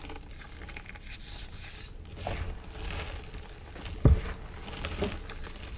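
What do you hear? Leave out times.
Gym chalk blocks being crushed and crumbled by gloved hands in a tray of loose chalk powder: continuous dry crunching and crackling.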